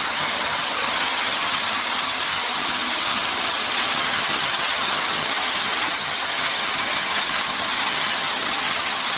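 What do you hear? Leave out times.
Lionel post-war O-gauge tinplate trains running on metal three-rail track: the steady mechanical whir and rattle of their motors and wheels.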